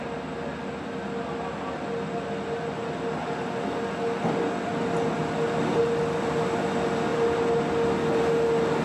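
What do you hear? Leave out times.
Class 175 diesel multiple unit running in along the platform.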